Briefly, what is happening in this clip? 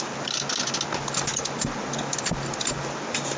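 Metal-shop power tools.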